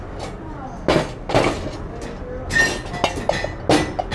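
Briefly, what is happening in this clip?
Metal clinking and clanking as a forge fire pot and its clinker breaker bar are handled and slid into place.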